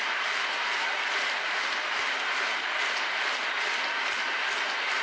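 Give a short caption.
Arena crowd applauding steadily, a dense, even clatter of many hands.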